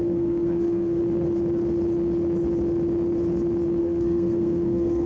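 Steady drone of a parked airliner: one constant hum over an even low rumble.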